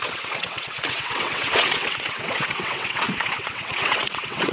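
Continuous heavy splashing and churning of water from a netful of carp thrashing in the shallows, a dense run of irregular small splashes.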